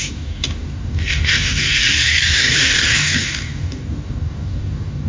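Round resin diamond-painting drills rattling in a plastic sorting tray as it is handled: a short rattling rustle at the start, then a steadier one about two seconds long.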